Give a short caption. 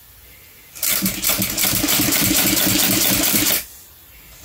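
Sewing machine top-stitching through fabric and vinyl.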